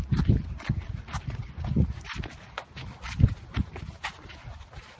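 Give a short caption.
Footsteps on a concrete sidewalk, a steady run of light clicks.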